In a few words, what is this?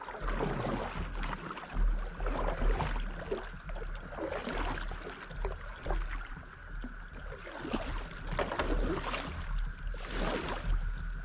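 kayak paddle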